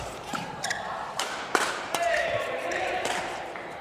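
Badminton doubles rally: sharp strikes of rackets on the shuttlecock and shoes on the court floor in a large hall, followed about two seconds in by a drawn-out shout from a player.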